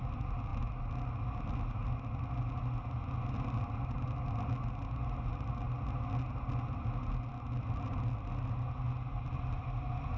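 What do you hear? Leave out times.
Steady rush of wind on the microphone and wheels rolling fast over asphalt during a downhill run.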